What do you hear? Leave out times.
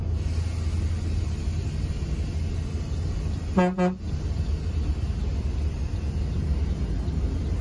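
Mercedes-Benz OH 1626 coach running on the road, a steady low rumble.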